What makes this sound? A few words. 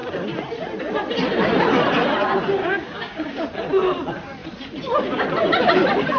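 audience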